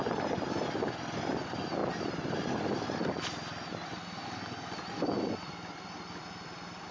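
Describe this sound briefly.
Motorcycle engine running while riding on a gravel road, with steady road and wind noise.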